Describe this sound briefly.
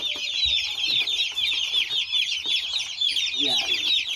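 A box of broiler chicks peeping constantly: a dense chorus of many short, high, downward-sliding chirps overlapping without a break.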